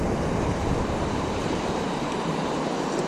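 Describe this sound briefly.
Small sea waves lapping and wind buffeting the microphone, a steady outdoor wash of noise.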